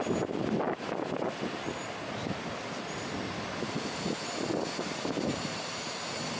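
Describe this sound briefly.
Cummins 6.7L ISB diesel engine of a bucket truck running steadily.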